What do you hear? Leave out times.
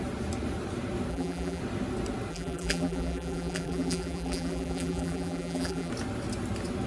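Small opened snack-seasoning pouch being squeezed and handled.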